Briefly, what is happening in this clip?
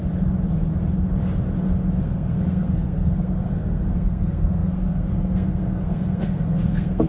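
Steady low drone of workshop machinery running.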